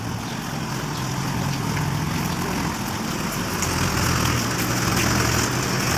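Minibus engine idling, a steady hum under a broad rush of noise that grows louder as the bus is approached and boarded.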